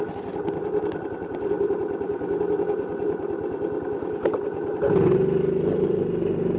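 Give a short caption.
Motorcycle engine ticking over quietly.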